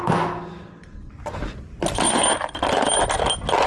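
Steel engine head bolts clinking against each other in a plastic tub. Two sharp knocks at the start, then from about two seconds in a steady run of metal-on-metal rattling.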